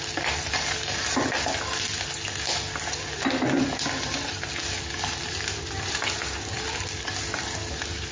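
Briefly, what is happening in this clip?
Chopped pork frying in a saucepan on a gas burner, sizzling steadily, with wooden chopsticks stirring and tapping against the pan and a steady low hum underneath.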